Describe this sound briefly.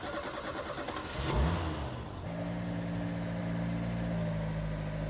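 A short knock.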